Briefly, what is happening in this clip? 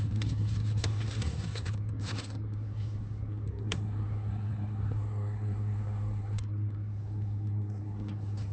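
Rustling and scraping of paper and cardboard being handled and stuffed into a small wood stove to light it.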